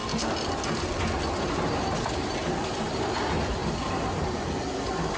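Steam engines running in a pumping-station engine house: a steady mechanical clatter of moving rods and valve gear, with a few faint clicks.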